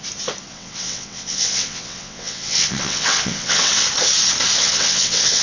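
Light clicks and taps of kitchen handling as hands work over a pizza on its pan. There is quiet room tone at first, then a quick run of taps starting about two and a half seconds in.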